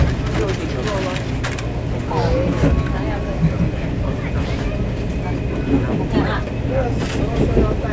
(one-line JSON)
{"title": "Gangshan, Kaohsiung - On the train", "date": "2012-02-01 11:34:00", "latitude": "22.81", "longitude": "120.29", "altitude": "8", "timezone": "Asia/Taipei"}